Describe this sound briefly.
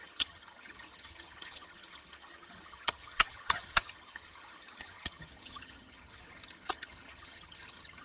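A small stream trickling steadily.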